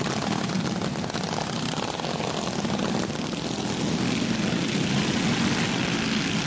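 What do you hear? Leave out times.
A pack of alcohol-fuelled dirt-track racing karts at speed, their small engines blending into one continuous loud buzzing.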